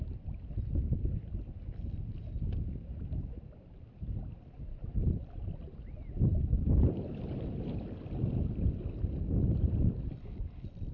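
Wind buffeting the camera's microphone: a gusty low rumble that rises and falls, swelling loudest about six seconds in.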